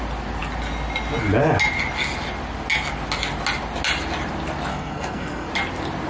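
A metal spoon stirring and scraping in a ceramic bowl of a thick mixture, with a run of sharp clinks against the bowl between about one and a half and four seconds in and a couple more near the end. A short hum-like voice sound comes just before the clinks start.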